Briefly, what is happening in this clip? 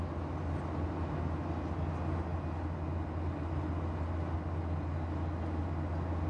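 Airliner cabin noise in cruising flight: a steady, loud drone with a strong low hum.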